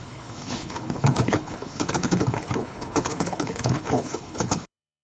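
Computer keyboard keystrokes: a run of light, separate key clicks as the command 'clear' is typed into a Linux terminal. The clicks stop abruptly about four and a half seconds in.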